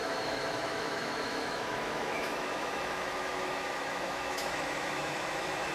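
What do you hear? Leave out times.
Radiotherapy linear accelerator running its pre-treatment imaging scan: a steady whirring hum with several steady tones and a few faint clicks.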